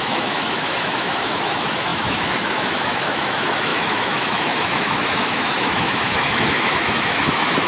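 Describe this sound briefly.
River water rushing and splashing over rocks in a small cascade: a steady rushing noise.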